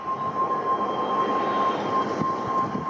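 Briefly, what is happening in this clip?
A jet airliner's engines running on the runway.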